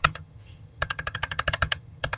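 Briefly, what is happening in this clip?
Stock James Donkey S2 low-profile mechanical keyboard, with Gateron Brown low-profile 2.0 tactile switches and PBT low-profile keycaps, being typed on quickly: a dense patter of keystrokes.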